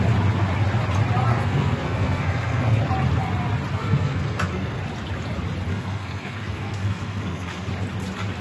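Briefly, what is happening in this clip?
A mountain stream rushing beneath a metal grating walkway in a narrow rock gorge.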